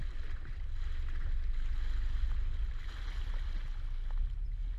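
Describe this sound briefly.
RIB tender boat under way: a low rumble with water rushing past the hull.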